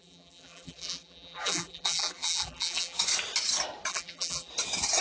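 A spoon clinking and scraping against a stainless steel bowl while eating, an irregular run of short sharp clicks that starts after a near-silent second and a half.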